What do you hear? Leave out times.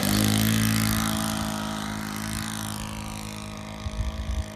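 ASP 61 FS four-stroke model aero engine, converted to run on petrol, driving a three-blade 12x8 propeller on a radio-controlled trainer plane as it takes off and climbs away.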